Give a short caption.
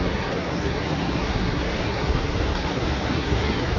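Pacific Ocean surf: a steady wash of breaking waves, with wind rumbling on the microphone.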